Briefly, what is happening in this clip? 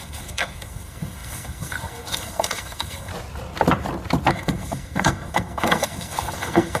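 Irregular clicks, knocks and light clatter of hand tools and plastic engine-bay parts being handled.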